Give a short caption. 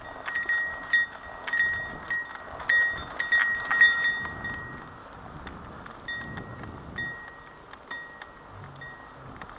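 Bicycle ride heard from a helmet camera.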